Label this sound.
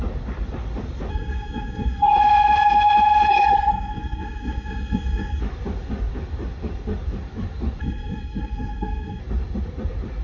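steam train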